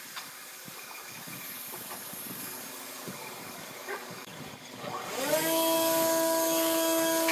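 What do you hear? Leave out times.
Light taps and scrapes of a steel rule and marker on timber.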